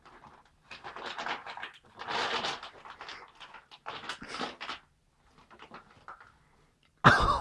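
A toddler's breathy huffing, three or four short puffs of breath in the first half, fainter ones later, then a louder voice breaks in near the end.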